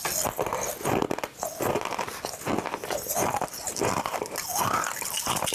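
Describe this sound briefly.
Small mini candies being crunched and chewed close to the microphone in rapid, continuous bites.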